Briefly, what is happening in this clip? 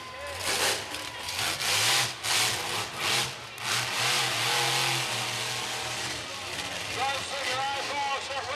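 Gunslinger monster truck's supercharged V8 revving up and down through a freestyle run.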